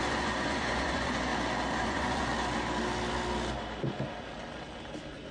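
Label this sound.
espresso machine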